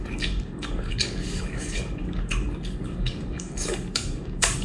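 A man eating crab with his fingers: chewing and sucking the sauce off his fingers, an irregular run of short wet smacks and clicks.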